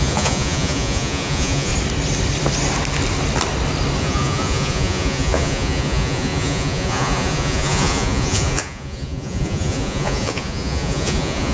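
A baseball smacking into leather gloves during a game of catch: several sharp pops a few seconds apart, over a steady low hum and wind noise.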